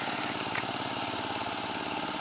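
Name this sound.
power tiller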